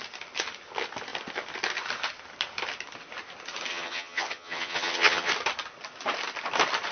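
A sheet of lined notebook paper rustling and crinkling as it is unfolded and handled by hand, the crackling getting louder near the end.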